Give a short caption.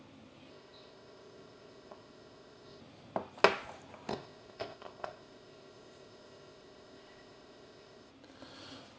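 A hard plastic accessory case being handled and turned over: scattered light clicks and taps of the plastic and the metal-shanked bits in it.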